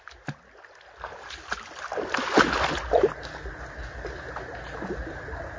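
Shallow creek water running faintly over stones. It starts after about a second of near silence and has a few short, louder sounds about two to three seconds in.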